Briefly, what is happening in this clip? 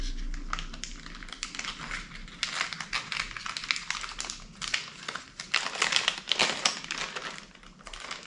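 Small clear plastic bag crinkling as it is handled.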